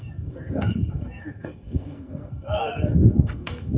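Ambience of an outdoor softball game: steady low wind rumble on the microphone, with a player's short call about three seconds in. Scattered clicks run through it, the loudest a single sharp crack near the end.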